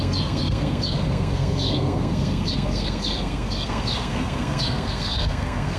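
Small birds chirping in short, high notes, a couple a second, over the low steady hum of a narrowboat's engine.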